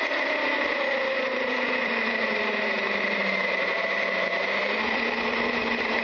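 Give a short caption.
Onboard sound of a Traxxas UDR radio-controlled truck driving.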